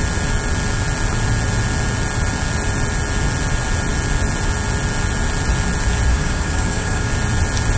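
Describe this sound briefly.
Steady low electrical hum with faint hiss, with no distinct events.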